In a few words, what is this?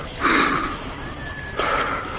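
insect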